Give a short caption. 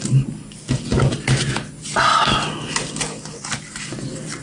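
Cardstock gift tags being handled over a sheet of card, with scattered light clicks and taps as the small die-cut hole pieces are poked out.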